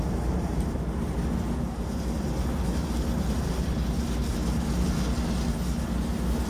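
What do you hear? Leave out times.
Diesel locomotive of a Metrolink commuter train running steadily at close range, a dense low rumble.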